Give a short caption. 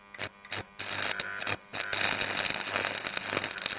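AC stick-welding arc from an old transformer buzz box welder: a few sharp crackles as the electrode is scratched to strike.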